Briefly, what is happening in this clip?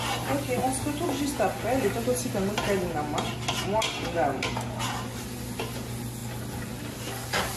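Wooden spoon stirring and pressing cooked leafy greens in a pot, with irregular scrapes and knocks against the pot's side, over a sizzle from the hot pot.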